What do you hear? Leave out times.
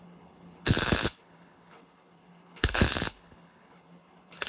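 MIG welder laying short stitch welds along a sheet-steel patch seam on a car's tail panel.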